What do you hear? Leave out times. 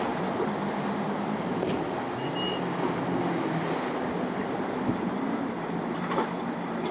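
Several outboard motors on a large center-console boat running at speed through rough water: a steady engine hum over the rush of wake and spray, with a couple of brief thumps.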